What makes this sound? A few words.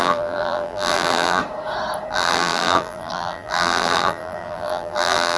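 blowing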